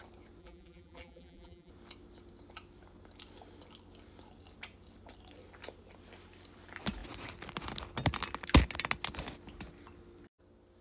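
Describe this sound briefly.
Close-up chewing and crunching of a crispy breaded chicken tender, with irregular small crunches and mouth clicks.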